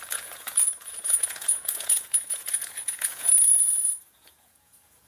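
Clear plastic packaging bag crinkling and rustling as new rubber body mounts are unwrapped, loudest just before it stops abruptly about four seconds in.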